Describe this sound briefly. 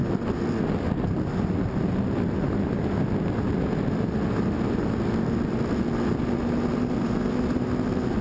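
Bashan Storm motorcycle engine accelerating hard through the gears.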